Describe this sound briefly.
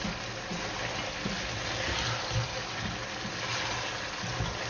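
Lamb pieces and spice powder sizzling in a non-stick pot while a spatula stirs them, with scraping and light knocks against the pot.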